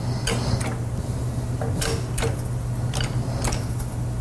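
A shop press slowly pressing a Del-A-Lum bushing into a Corvette lower control arm: a handful of faint, irregular clicks and ticks from the press and fixture over a low steady hum.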